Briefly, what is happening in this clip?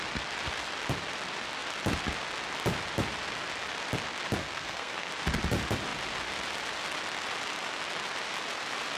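Aerial fireworks display.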